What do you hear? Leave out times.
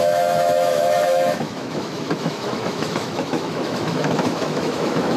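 Steam locomotive whistle sounding a chord of several tones in four blasts, long, long, short, long, over the steady noise of the train rolling along the track. Long-long-short-long is the standard signal for a train approaching a grade crossing.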